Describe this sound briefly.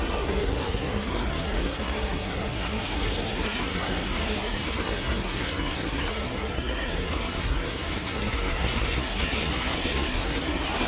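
Airbus A380-800's four Rolls-Royce Trent 900 turbofans running steadily as the jet taxis and turns on the runway.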